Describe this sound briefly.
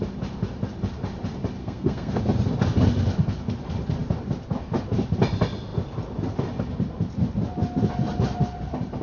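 LHB passenger coach wheels running on the track, with a regular, repeating thump from a flat spot worn into a wheel tread, heard from the coach's open doorway.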